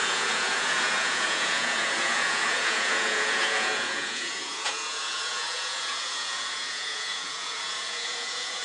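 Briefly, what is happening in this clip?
Hydraulic elevator power unit in the machine room running.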